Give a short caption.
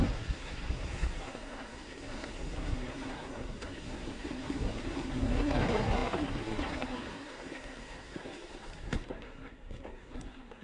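Mountain bike riding down a dirt trail: tyre noise and the rattle of the bike, with a low rumble that swells and fades several times.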